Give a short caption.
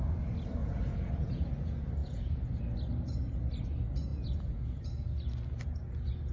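Outdoor ambience: small birds chirping over a steady low rumble.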